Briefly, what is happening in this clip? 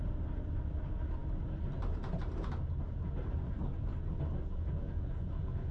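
Vintage museum tram running along the track: a steady rumble.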